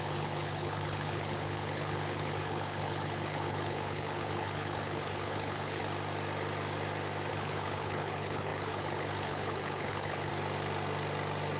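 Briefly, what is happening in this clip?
Mighty Mite bandsaw mill running steadily, its engine driving the band blade through an old, partly rotten spruce cant to saw off a 2-inch slice.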